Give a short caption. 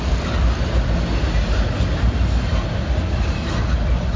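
Double-stack container train cars rolling past, a steady low rumble of wheels on rail.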